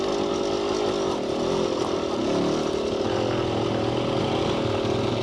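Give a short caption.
Off-road vehicle engine running under load close to the microphone, its pitch rising and falling with the throttle.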